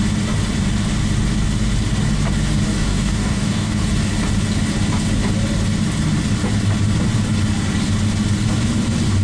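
Marinated meat pieces sizzling steadily on a flat-top griddle as they are turned, over a steady low hum.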